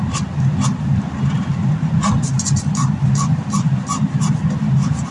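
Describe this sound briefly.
Felt-tip pen scratching across paper in runs of short, quick strokes, over a steady low hum.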